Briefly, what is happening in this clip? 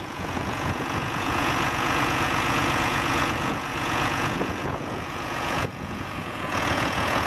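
Detroit Diesel Series 60 12.7-litre inline-six turbo diesel idling steadily, heard close up in the engine bay.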